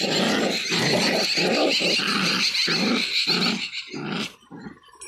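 Small dogs fighting and growling, a rapid string of rough growls that stops about four and a half seconds in.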